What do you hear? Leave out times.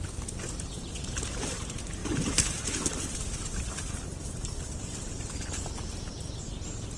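Group of wild boar in a mud wallow.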